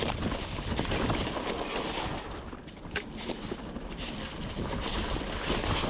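Wind on the microphone over the rattle and crunch of a titanium hardtail mountain bike descending a rough singletrack, its tyres running over dirt, leaves and stones. Frequent small knocks run through it as the bike shakes over the rough ground.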